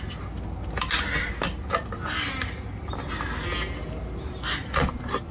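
Scattered sharp clicks and taps of hands handling a plastic video-doorbell mounting plate and tucking its wires, about four clicks with the loudest near the end.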